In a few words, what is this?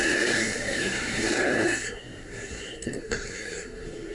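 fire hose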